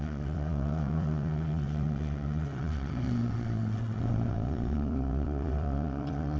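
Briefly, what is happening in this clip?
Xcar race car's engine heard onboard while racing.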